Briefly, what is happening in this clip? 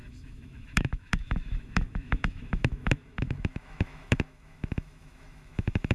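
Wind and riding noise on a GoPro microphone on a fat bike crossing beach sand.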